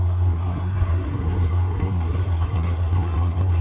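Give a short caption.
Steady low rumble of a vehicle travelling through city traffic: engine and road noise with no let-up.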